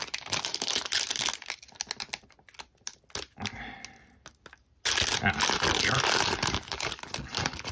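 Foil trading-card pack wrapper being torn open by hand and crinkled: a spell of crackling, a quieter lull around the middle, then a second loud spell of crinkling as the wrapper is peeled back from the cards.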